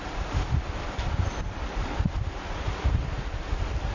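Low, uneven rumble of microphone and room noise during a pause in speech, with a faint click about two and a quarter seconds in.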